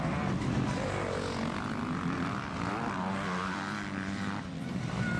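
Several motocross motorcycle engines running at once, their revs rising and falling as the bikes race around the track.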